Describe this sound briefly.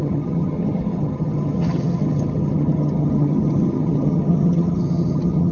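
Airbus A321 cabin noise while taxiing: a steady low rumble of the airliner rolling on the taxiway at low power, with a faint steady high tone.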